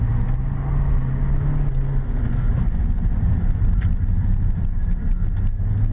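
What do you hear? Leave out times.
Toyota Corolla Sportivo's four-cylinder engine heard from inside the cabin under hard driving, its pitch rising and falling again and again as the driver accelerates and backs off between cones, over a heavy low rumble.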